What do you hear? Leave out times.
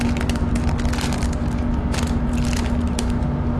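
Plastic snack bag of grapes crinkling as it is handled, a series of short, irregular crackles.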